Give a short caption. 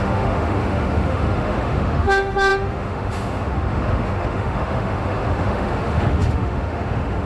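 Mining haul truck's diesel engine running steadily at idle.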